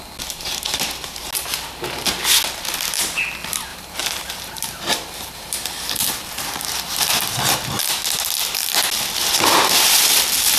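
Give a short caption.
A strapped cardboard shipping box being opened and unpacked: cardboard flaps and plastic wrap rustling and crinkling, with irregular clicks and knocks from handling.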